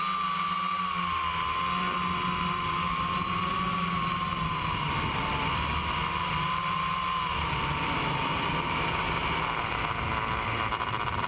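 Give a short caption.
Quadcopter's electric motors and propellers whining, heard from a camera mounted on the frame, the pitch drifting up and down as the throttle changes.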